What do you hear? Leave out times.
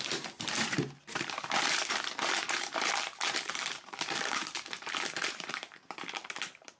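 Clear plastic bags around 3D printer filament spools crinkling as the spools are handled and turned over, in long rustling stretches with three short pauses.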